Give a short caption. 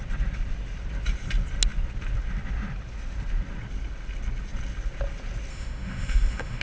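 Mountain bike ridden fast down a dirt forest trail, heard from a helmet camera: a steady low rumble of wind and tyres on the dirt, with scattered sharp knocks and rattles from the bike.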